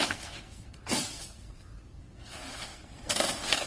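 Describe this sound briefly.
A short scraping rustle.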